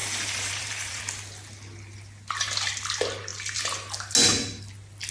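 Fish stock poured in a steady stream from a stainless steel pot into a wide paella pan, splashing over the rice; the pouring noise fades over about two seconds. A few light knocks follow, then a sharper metallic clink a little past four seconds in, over a low steady hum.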